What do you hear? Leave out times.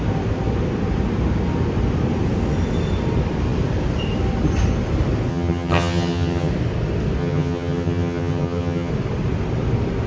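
R142 subway train's steady running and ventilation noise.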